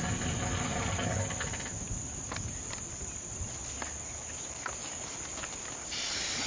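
Two short hissing bursts of aerosol spray, each about half a second, a moment apart, typical of a wound spray being applied. A steady high insect drone runs underneath.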